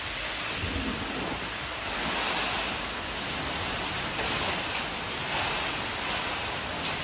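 Heavy rain and strong gusting wind of a thunderstorm: a dense, steady rush of noise that swells briefly now and then with the gusts.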